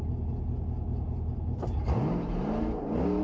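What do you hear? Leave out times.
Engine heard from inside a drag-racing car: idling at the line.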